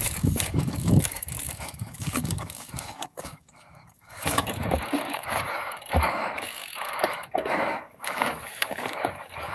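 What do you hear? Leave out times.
Mountain bike being ridden along a dirt trail: tyre noise with frequent knocks and rattles from the bike over bumps.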